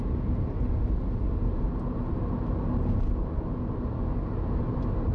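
Steady road and engine noise from a moving car, heard inside the cabin as a low, even rumble.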